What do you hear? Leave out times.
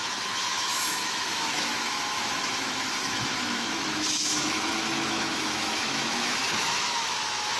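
Nissan Diesel skip-loader truck's diesel engine running under load with its pitch rising and falling, as it powers the hydraulic arms lifting a loaded skip bin. A few short knocks from the lifting gear.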